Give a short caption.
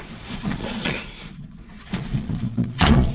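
Socket wrench and bar straining against a rust-seized exhaust flange bolt.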